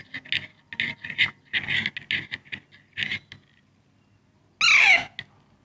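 Metal spoon scraping and clinking against a ceramic cup while thick baby cereal is stirred, a quick run of short scrapes. About five seconds in, a baby parrot gives one loud, harsh call that falls in pitch.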